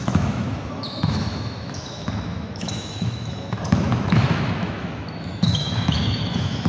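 Basketball shoes squeaking again and again on a hardwood gym floor as players run and cut, with a ball being dribbled, in a large echoing sports hall.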